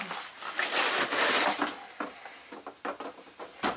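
Cardboard packaging rustling and scraping as a hard plastic carrying case is pulled out of its box, with scattered knocks; the sharpest knock comes just before the end.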